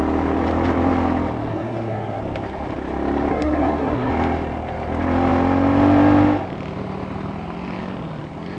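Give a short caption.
Dirt-bike engine heard from the rider's helmet camera.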